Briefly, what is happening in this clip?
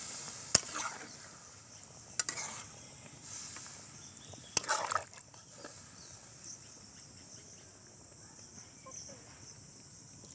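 Water poured into a wok of hot chicken curry gravy.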